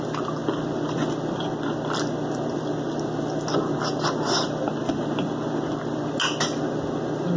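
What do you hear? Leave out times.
Close-up eating sounds of barbecued meat being pulled apart by hand and chewed, with faint wet mouth noises and scattered small clicks.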